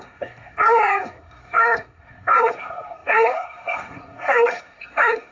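Beagle barking repeatedly: about seven short barks, with a longer, drawn-out one about a second in.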